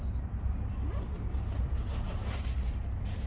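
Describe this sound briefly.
Steady low outdoor rumble, like distant street traffic.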